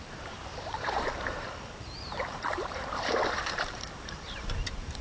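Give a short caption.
Hooked largemouth bass splashing at the surface as it is reeled in and lifted out of the water, in a few short bursts.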